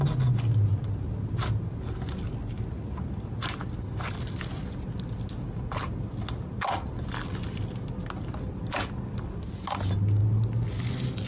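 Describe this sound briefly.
Clear slime loaded with foam beads being pressed, squished and stretched by hand, giving irregular sharp crunches and pops.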